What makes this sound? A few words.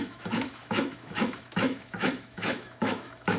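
scraper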